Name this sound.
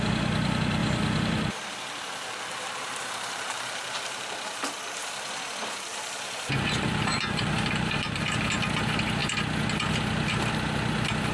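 engine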